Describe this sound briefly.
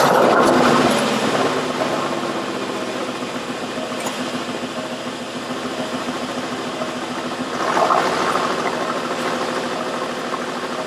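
Cold start of a 2018 Aston Martin Vantage's AMG 4.0-litre twin-turbo V8. The starter cranks briefly.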